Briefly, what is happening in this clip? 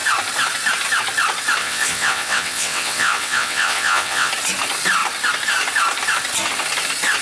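Jacobs R-755-9 seven-cylinder radial aircraft engine, turning a wooden test club propeller, on its first start.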